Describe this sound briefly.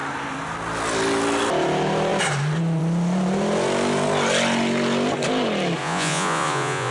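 Several performance cars accelerating hard away one after another, their engines revving up through the gears, the pitch climbing and dropping back at each upshift. Among them are a Nissan GT-R, a Ford Focus RS and a Mercedes C63 AMG.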